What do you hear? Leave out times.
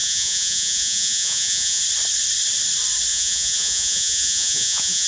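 A steady, high-pitched chorus of insects, continuous and unchanging throughout.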